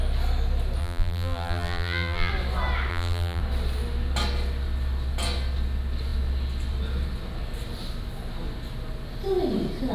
Ruisui Station, Rueisuei Township - In the station lobby
In the station lobby